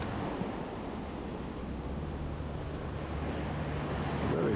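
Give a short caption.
Ocean surf breaking and washing up a sandy beach, with wind on the microphone.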